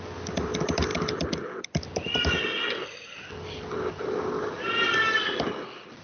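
Computer keyboard typing, a quick run of clicks about a second in, followed by two short high-pitched calls that waver in pitch, one about two seconds in and one near the end.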